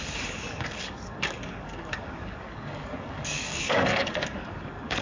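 Mountain bike's tyres and frame knocking against a wooden bench during trials riding: a sharp knock about a second in, a loud thud about three and a half seconds in as the bike hops up onto the bench slats, and another knock a second later.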